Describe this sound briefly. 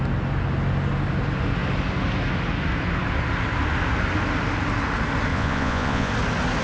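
Road traffic noise.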